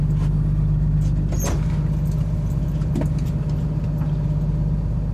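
Steady low hum of an idling engine, with a few light clicks and knocks over it.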